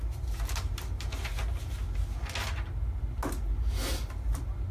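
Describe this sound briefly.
Sheets of paper rustling as they are handled, with a few small clicks and knocks scattered through, over a steady low hum.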